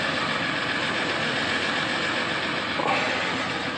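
Ram 1500's 3.0-litre EcoDiesel V6 turbodiesel idling steadily in Park, heard from inside the cab, with a light knock about three seconds in.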